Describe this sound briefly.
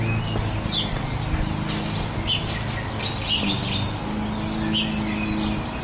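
Outdoor ambience: small birds chirping on and off over a steady low hum.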